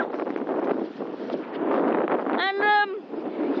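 Wind buffeting a phone microphone, a steady rushing noise, while a person runs. About two and a half seconds in comes a short, high, held wordless shout, and right at the end a shouted "Yeah!".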